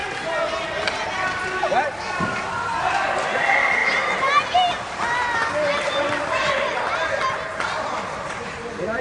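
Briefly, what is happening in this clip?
Overlapping voices of spectators and players talking and calling out through a youth hockey game.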